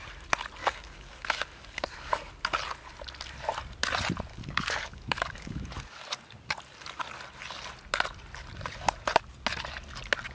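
Raw pork pieces being squeezed and turned by hand in marinade in a plastic bowl: a run of irregular wet squelches and sloshes.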